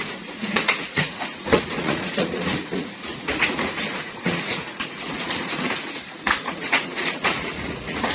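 Plastic crates clattering as they are tossed onto a pile and picked up, a continuous run of irregular knocks and rattles.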